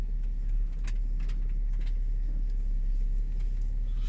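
Car cabin rumble while driving: steady low road and engine noise heard from inside the car, with a few faint clicks and a brief hiss near the end.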